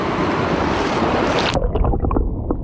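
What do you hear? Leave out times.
Fast stream current rushing over rocks.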